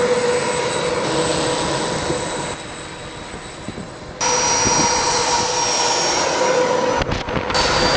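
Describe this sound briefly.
The RC F-15 Eagle model's JetsMunt 200 turbine gives a high, thin whine while it taxis. The pitch rises and falls with the throttle, and several sudden breaks cut into it. Under it runs the steady hum of a quadcopter drone hovering.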